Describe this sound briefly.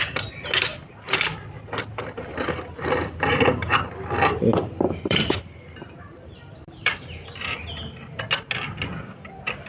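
Ratchet pipe-threading die stock being worked on a metal water pipe held in a pipe vise.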